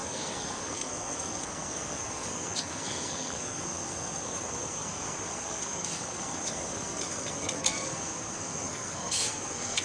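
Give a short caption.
Crickets trilling steadily over a low hiss, with a few faint clicks as the steel brake caliper bracket is handled.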